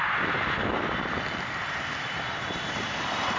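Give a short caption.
The GE90 jet engines of a Boeing 777-300ER as it rolls along the runway after touchdown.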